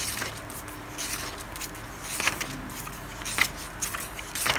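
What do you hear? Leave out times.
Paper pages of a bound drawing book being turned by hand, one after another: soft rustles and crisp snaps of paper at irregular intervals, over a faint low hum.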